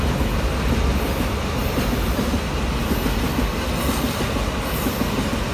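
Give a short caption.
Container freight wagons rolling past close by: a steady rumble and clatter of wheels over the rails, with scattered brief high-pitched wheel squeals.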